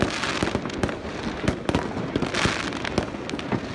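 Fireworks going off all around: an irregular run of sharp bangs, about two a second, with several swells of crackling hiss from bursting shells.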